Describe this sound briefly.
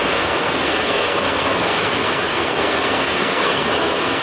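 Recorded heavy rain.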